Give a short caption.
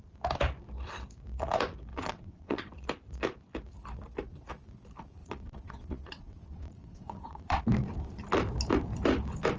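Chalk being bitten and chewed: repeated sharp crunches of a chalk block.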